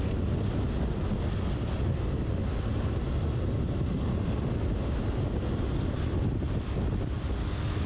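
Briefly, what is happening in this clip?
Wind roaring over the microphone on a moving sport motorcycle, with its engine running steadily underneath while cruising at about 100 km/h.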